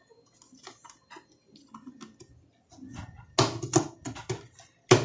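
Small clicks and knocks of a metal MP3 player faceplate being pressed and snapped into a hole in a speaker cabinet's top, with a few louder sharp knocks about three and a half seconds in and one more near the end.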